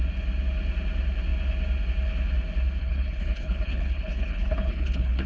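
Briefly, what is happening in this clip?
Sand rail buggy engine running with its pitch shifting as it drives up a dune.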